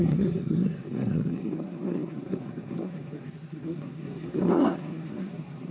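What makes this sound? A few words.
ATV engine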